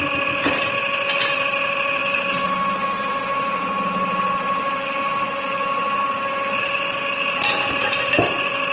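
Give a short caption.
Metal-spinning lathe running with a steady whine while a hand tool is held against the turning copper workpiece. A higher scraping tone from the tool on the metal comes and goes, with a few sharp clicks.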